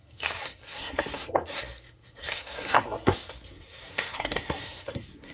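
Large paper pages of a paper doll book being turned by hand: a run of paper rustles and flips, the sharpest a little past the middle.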